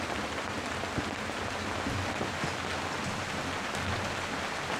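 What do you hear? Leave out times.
Heavy monsoon rain pouring steadily, a dense even hiss, with a few soft low knocks showing through it.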